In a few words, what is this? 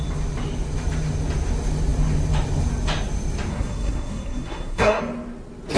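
elevator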